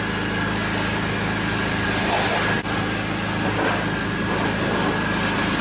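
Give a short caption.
Pressure washer running steadily, with the hiss of its water jet spraying a car's body and wheels, swelling and fading as the wand moves.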